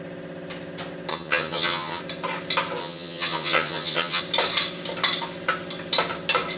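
Metal ladle stirring and scraping inside a pressure cooker while a tempering of spices sizzles in hot mustard oil. The scrapes come in quick, uneven strokes, starting about half a second in, over a steady low hum.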